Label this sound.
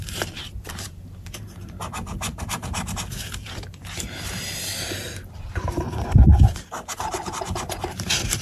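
scratchcard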